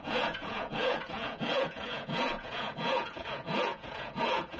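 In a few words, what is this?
hand saw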